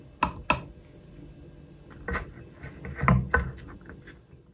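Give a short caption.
Irregular light clicks and taps from small guitar parts and tools being handled on a workbench, about eight sharp ones, over a faint hum.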